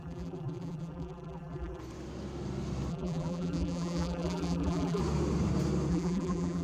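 Motor vehicle engine and road noise: a steady low hum that grows louder over the second half.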